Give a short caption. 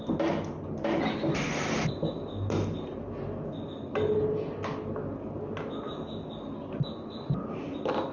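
Metal parts and hand tools being handled while a Bajaj three-wheeler engine is taken apart: scattered clinks, scrapes and sharp clicks as a bracket, pliers and a lever are worked on the crankcase and its shafts.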